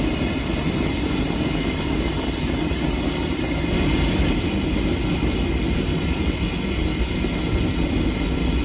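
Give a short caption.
Homemade gas forge's burner running loud and steady, flames roaring from the forge mouth while a blade heats for hardening.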